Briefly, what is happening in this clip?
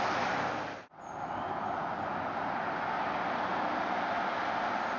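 Porsche Cayenne S driving at speed on a road: a steady rush of tyre and wind noise with no clear engine note.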